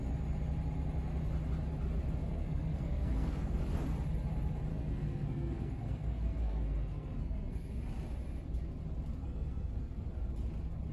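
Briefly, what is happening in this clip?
Interior of a Scania L94UB city bus under way: its Scania DSC9 diesel engine and ZF Ecomat automatic transmission running with a steady low rumble, the engine note rising and falling with speed. A few brief knocks and rattles from the body come through at intervals.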